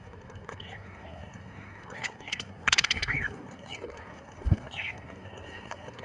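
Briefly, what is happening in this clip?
Budgerigars in an aviary chirping, with short scattered chirps and little rising and falling calls.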